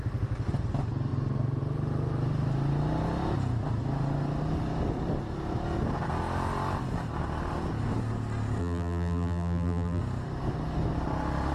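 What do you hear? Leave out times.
Chopper-style motorcycle's engine running while ridden, its pitch rising and falling through several rounds of acceleration and easing off.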